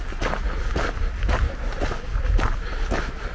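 Footsteps of a person walking at a steady pace, about two steps a second, over ground covered with dry fallen leaves.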